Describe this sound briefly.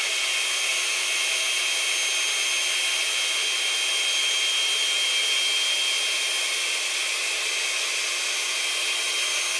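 Small handheld electric air pump switched on and running steadily, sucking the air out of a 6-foot inflatable beach ball through its valve. It makes a constant motor whine over a rush of air.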